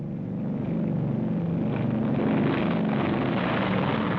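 Heavy piston aircraft engines growing louder over the first two seconds, then running steadily at full power: a B-29 bomber's four radial engines on the takeoff run.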